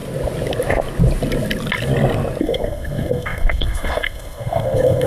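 Underwater sound picked up by a submerged camera: faint scattered clicks and crackles over a low murmur, with a louder cluster of clicks a little under four seconds in.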